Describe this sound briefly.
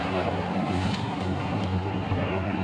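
Steady low engine hum, most likely a boat's motor, over wind on the microphone and sea water lapping.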